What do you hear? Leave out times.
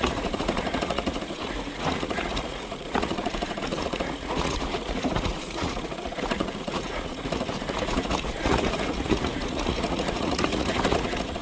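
Mountain bike clattering and rattling continuously as it rolls down a rough, rocky dirt trail: a dense run of small knocks and clicks over tyre and gravel noise.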